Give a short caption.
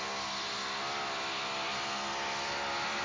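Engine of a two-wheel-drive pulling pickup revving up as it launches against the weight-transfer sled.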